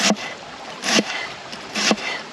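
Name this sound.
knocking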